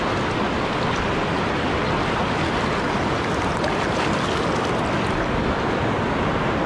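Shallow ocean surf washing over sand, a steady even rush.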